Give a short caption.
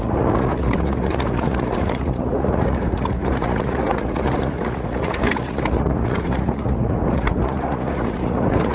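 Giant Trance 1.5 27.5" full-suspension mountain bike riding fast down dirt singletrack: rushing wind on the microphone mixed with tyre noise and the rattle and knocks of the bike over roots and bumps.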